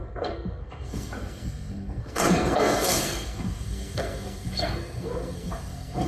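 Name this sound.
metal clanking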